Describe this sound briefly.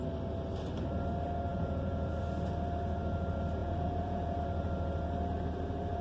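Interior of a New Flyer XN40 natural-gas bus with its Cummins Westport L9N engine and Allison transmission: a steady drivetrain hum and whine.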